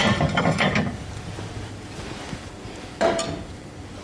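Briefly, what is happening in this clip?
Wooden ladle knocking and clinking against a pot and a ceramic plate while soup and meatballs are served out.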